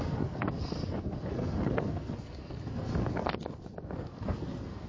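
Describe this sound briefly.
Wind buffeting a phone's microphone: a loud, rough rumble that swells and drops in gusts, with short crackles throughout.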